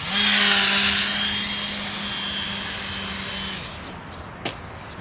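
Small motor and propeller of a homemade radio-controlled plane running at a steady throttle as it is hand-launched, a hum with a high whine that fades as the plane flies off and stops just under four seconds in. A single sharp click follows near the end.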